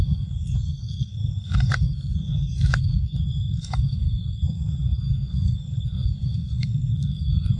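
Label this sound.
insects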